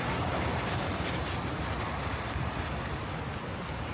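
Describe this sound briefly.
Steady low rumble of vehicles in a city street.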